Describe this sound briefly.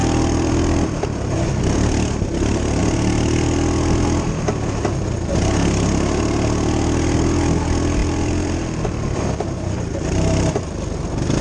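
Coleman CT200U-EX minibike's small single-cylinder four-stroke engine running as it is ridden, its note swelling and easing with the throttle.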